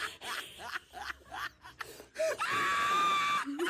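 A woman laughing hard in quick repeated bursts, then breaking into one long high-pitched squeal of about a second near the end.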